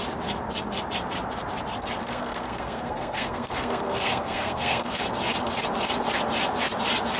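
Paintbrush scrubbing sandy Dryvit stucco patch material onto a rough stucco column, a scratchy rubbing in quick repeated strokes.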